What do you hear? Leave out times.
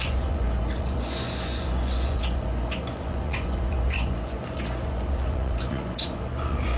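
A person slurping noodles and chewing.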